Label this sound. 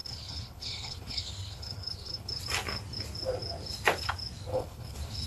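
cricket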